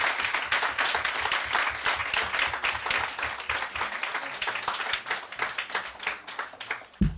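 An audience applauding: many people clapping, thinning out and fading near the end, followed by a single low thump.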